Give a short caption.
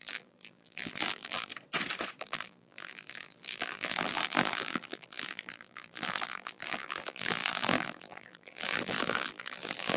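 Baking paper crinkling and rustling in irregular bursts as it is lifted and pressed by hand around a rolled sponge cake.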